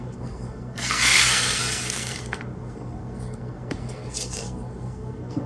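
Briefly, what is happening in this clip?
Helmet shell squeaking against its wooden stand as a hand turns it.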